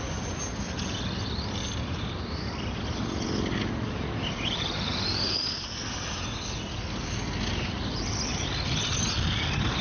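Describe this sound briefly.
Electric motors of 1:8 on-road RC race cars whining as the cars accelerate around the track.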